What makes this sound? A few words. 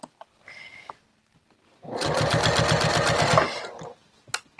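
sewing machine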